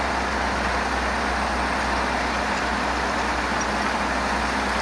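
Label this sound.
tractor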